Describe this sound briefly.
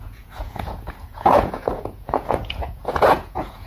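A string of irregular crunches and sharp cracks close to the microphone.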